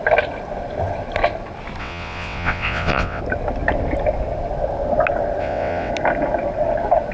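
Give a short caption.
Underwater sound of an underwater hockey game, heard through the camera's waterproof housing: a steady hum with sharp clicks and knocks scattered throughout, from sticks and puck striking the tiled pool floor.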